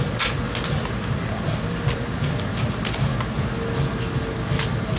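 Scattered light clicks and taps of trading cards being handled and slid into plastic card sleeves at a desk, over a faint steady low hum.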